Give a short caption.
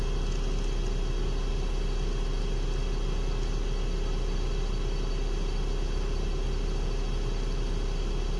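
Articulated city bus idling while it stands at a stop, heard from inside the passenger cabin as a steady low drone.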